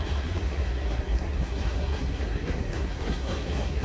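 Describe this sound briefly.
Freight cars of a loaded coal train rolling past: a loud, steady rumble of steel wheels on the rails with clickety-clack over the rail joints and a faint high-pitched ringing over it.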